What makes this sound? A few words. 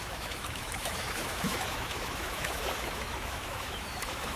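water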